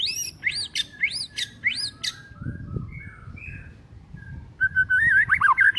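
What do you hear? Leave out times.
White-rumped shama singing loudly.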